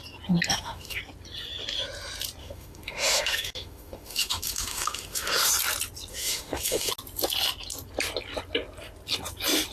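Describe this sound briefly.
Close-up eating sounds: people chewing spicy noodles and crunching iceberg lettuce leaves, in many short irregular bursts.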